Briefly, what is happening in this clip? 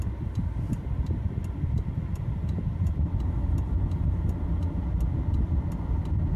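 Low rumble of Boeing 727 jet engines.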